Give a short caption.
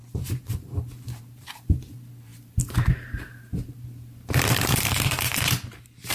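A tarot deck being shuffled by hand, split into two halves and worked together.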